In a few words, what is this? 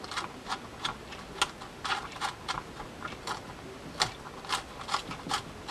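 fishing reel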